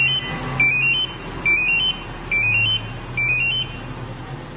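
Two-way Compustar LCD remote-start fob playing its confirmation tune: five quick beep figures, each stepping up in pitch, under a second apart, as it reports the remote start back from the car. A low hum runs underneath.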